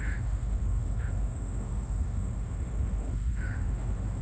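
Outdoor ambience of a steady high-pitched insect drone, with a bird giving a few short calls.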